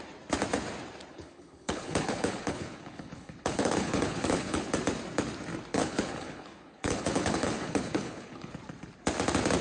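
Fireworks display: aerial shells and crackling effects going off in volleys of rapid bangs, a fresh volley every couple of seconds.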